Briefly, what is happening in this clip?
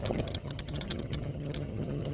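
Mountain bike rolling downhill over a rocky dirt trail: a continuous rumble of tyres on stones and gravel, with the bike rattling and knocking over the bumps throughout.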